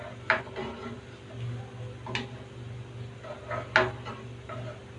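Plastic spoon stirring thick rajma curry in a nonstick pan, knocking against the pan with a few sharp clicks: one about half a second in, one near the middle and one about four seconds in.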